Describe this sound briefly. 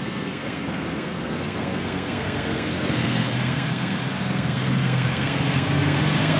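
Street traffic noise: a steady hum of passing vehicles.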